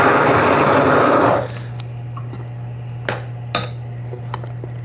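Handheld immersion blender running in a glass measuring cup of green tahini sauce, cutting off a little under one and a half seconds in. A few faint clicks follow.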